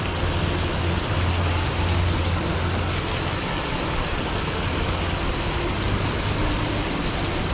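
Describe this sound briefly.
Pond aerators churning and splashing the water, a steady rushing noise, with a low steady hum underneath.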